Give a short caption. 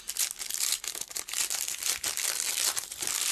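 Foil trading-card pack wrappers being torn open and crinkled by hand, an irregular crackling and rustling that keeps going throughout.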